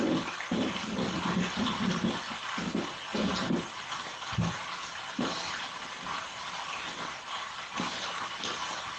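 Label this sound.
cardboard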